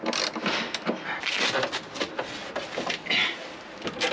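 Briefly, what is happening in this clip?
Socket ratchet clicking in quick runs as tailgate hinge bolts are undone.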